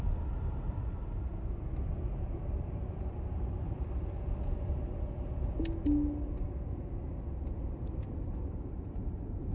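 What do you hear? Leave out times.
Steady road and tyre noise inside a moving car's cabin, a low rumble throughout.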